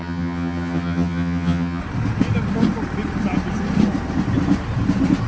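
Diesel tractor engine running at low revs as it tows a carnival float slowly past at close range: a steady, pulsing low rumble. Crowd voices can be heard over it.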